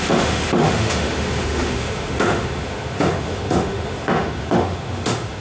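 Meat cleaver chopping chicken into pieces on a chopping block: about a dozen sharp chops at an uneven pace, with a short pause after the first four.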